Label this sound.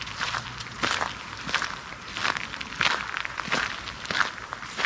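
footsteps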